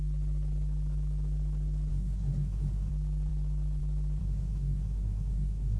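Steady low electrical hum, a deep buzz with fainter higher hum tones above it, unchanging throughout.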